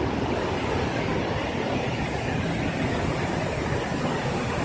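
Steady rush of flowing stream water over rocks near a waterfall, an unbroken hiss with a low rumble beneath it.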